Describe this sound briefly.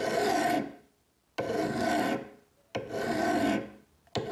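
Flat steel file rasping across the blade tip of an old flat-head screwdriver in a steady series of strokes, dressing the worn tip.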